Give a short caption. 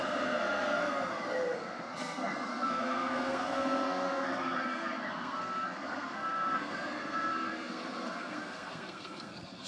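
SDLG wheel loader's diesel engine working under load as it pushes dirt with its bucket, with a whine that rises and falls in pitch as the throttle changes.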